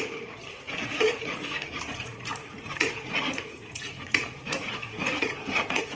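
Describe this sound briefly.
Steel ladle scraping and clinking against the inside of an aluminium pot as a thin rice-flour batter is stirred, in quick irregular strokes.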